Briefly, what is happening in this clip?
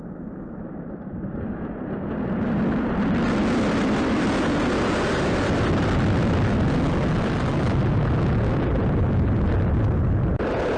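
Jet engine noise from Blue Angels Boeing F/A-18 Super Hornets at takeoff power.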